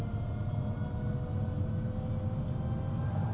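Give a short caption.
Tram running on its rails, heard from inside the car: a steady low rumble with an electric motor whine that rises slowly in pitch as the tram picks up speed.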